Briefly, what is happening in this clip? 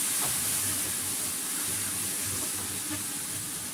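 Curry-coated chicken wings sizzling in a hot nonstick frying pan just after a little water has been added: a loud hiss that slowly dies down as the liquid heats.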